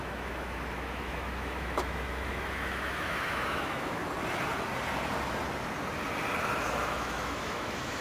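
Steady road traffic noise from passing vehicles, swelling slightly in places, with one sharp click about two seconds in.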